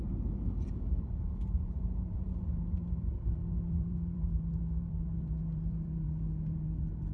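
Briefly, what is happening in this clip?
Cabin noise of a Boeing 737-900 rolling on the ground after landing: a steady low rumble from the engines and the wheels on the pavement.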